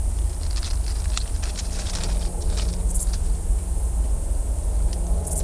Negast forest, Waldteich, Pond, Rügen - Rodent activity at night
Someone is quite active and undisturbed around the mics, some high pitched squeaks can be heard at minute 1 - I have no ID
Mecklenburg-Vorpommern, Deutschland, 9 August 2021